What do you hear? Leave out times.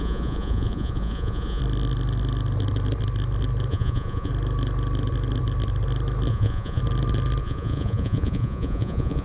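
Motorcycle engine running steadily under way, heard from a camera mounted on the bike, with road and wind noise.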